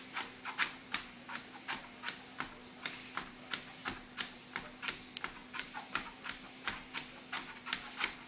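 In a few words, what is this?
treadmill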